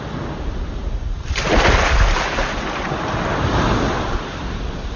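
Ocean surf: a steady wash of sea with one wave swelling and breaking about one and a half seconds in, then draining away.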